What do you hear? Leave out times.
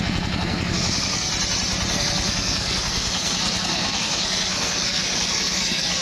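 Homemade engine-driven circular saw bench ripping a hardwood log lengthwise: the engine runs steadily under load beneath the hiss of the big blade cutting through the wood. The sound shifts abruptly several times, the cutting hiss dropping away and coming back.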